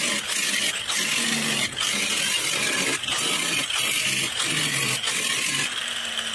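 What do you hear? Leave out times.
Angle grinder with a cut-off wheel cutting slots into a cast-iron VW Beetle brake drum: a harsh, high grinding of wheel on iron.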